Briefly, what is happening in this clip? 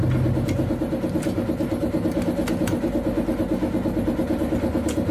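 A small engine idling steadily with an even, fast pulsing beat. A few sharp clicks sound over it.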